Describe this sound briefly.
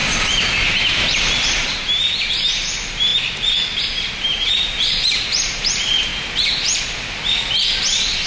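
Wild forest birds calling and singing.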